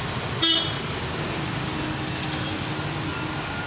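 Steady low rumble of street traffic, with a short high-pitched beep less than half a second in.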